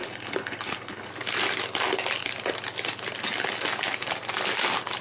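Clear plastic packaging crinkling and rustling as it is handled and pulled apart, in irregular crackles, with a louder crackle near the end.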